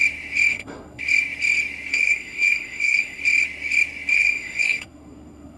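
Cricket chirping, a short high-pitched pulse about three times a second with a brief break early on, cutting off abruptly about four and a half seconds in.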